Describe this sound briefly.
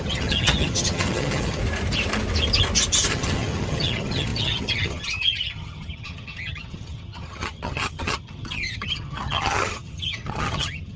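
A flock of budgerigars chirping and chattering, with wings fluttering.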